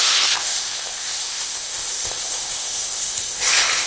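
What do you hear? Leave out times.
Flour-coated chicken pieces frying in hot oil in a cast-iron skillet, sizzling and crackling.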